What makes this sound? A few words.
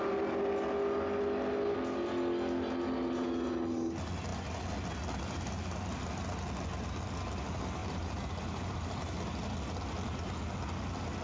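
car engine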